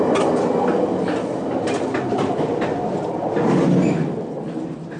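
Rumble and rattle of a moving passenger train heard from inside a car, with scattered sharp clicks from the wheels and fittings. The noise grows louder for a moment about four seconds in, then fades.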